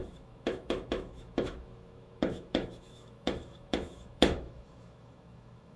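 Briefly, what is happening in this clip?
Chalk writing on a chalkboard: quick clusters of short tapping and scraping strokes as hanja and Korean characters are written, with brief pauses between characters.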